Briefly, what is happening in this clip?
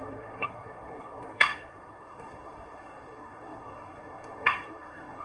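A steel ladle clinking against a glass baking dish and a pan while custard is ladled and spread, about nine sharp clicks at uneven spacing.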